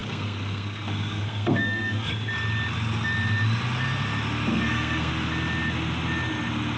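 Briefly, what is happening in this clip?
Heavy off-road dump truck's diesel engine running steadily, rising and falling a little in speed.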